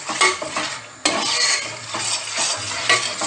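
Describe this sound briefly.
A spoon stirring a thick meat-and-tomato sauce in a large stainless steel pot, with repeated scraping strokes against the pot.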